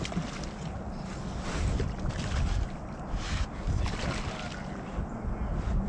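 Wind gusting on the microphone, with splashes and knocks as a hooked bass thrashes at the surface beside the boat and is landed by hand.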